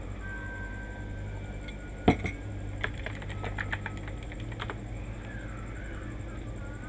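Computer keyboard typing: one louder click about two seconds in, then a quick run of about a dozen keystrokes over the next two seconds.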